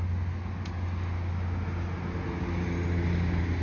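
Road traffic passing on a multi-lane road: a steady low rumble of car tyres and engines, with a vehicle's engine hum coming in about halfway through.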